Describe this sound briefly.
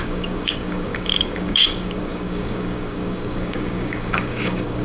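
A few light, sharp clicks and taps from a small plastic ink sample vial and its red screw cap being handled on a desk.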